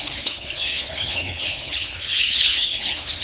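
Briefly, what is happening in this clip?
A flock of budgerigars chattering and chirping.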